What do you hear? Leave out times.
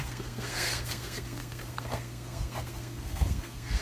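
Pen writing on paper in short scratchy strokes, with a few light knocks of the hand or pen against the table, over a low steady hum.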